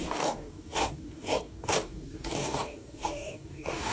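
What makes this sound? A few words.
hairbrush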